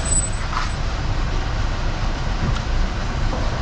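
Steady low rumble of road traffic passing close by.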